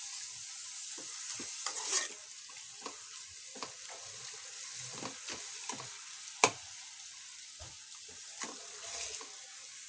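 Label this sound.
frying pan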